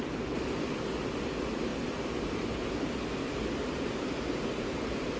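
A swollen, muddy mountain river in flood rushes over boulders as a steady, loud roar of water.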